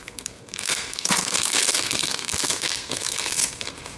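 A trading-card pack's wrapper being torn open and crinkled by gloved hands: a run of crackling from about a second in until near the end.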